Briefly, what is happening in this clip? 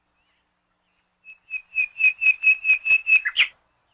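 A bird calling in three bursts of quick repeated chirps.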